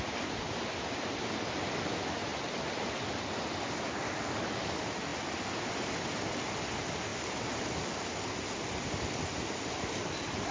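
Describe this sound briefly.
Muddy floodwater rushing down a flooded street, a steady wash of churning water.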